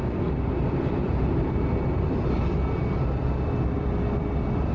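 Jet airliner cabin noise: a steady, loud low rumble of engines and rushing air that does not change.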